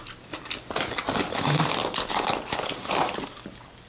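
Close-miked chewing of food, with wet mouth clicks and light crackles scattered throughout.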